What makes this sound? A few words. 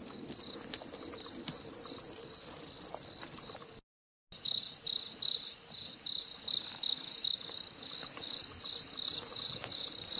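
insects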